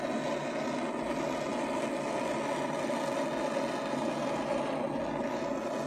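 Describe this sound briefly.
Handheld gas torch burning with a steady hiss as its flame is passed over wet acrylic paint.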